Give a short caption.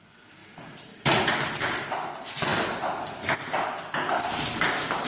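Shoes squeaking on a sports-hall floor during an indoor ball game, mixed with the thuds of the ball and players' shouts.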